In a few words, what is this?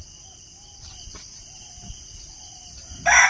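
rooster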